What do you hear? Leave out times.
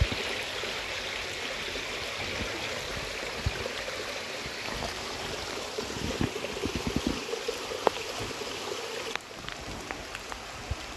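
A small rain-swollen stream rushing fast over stones.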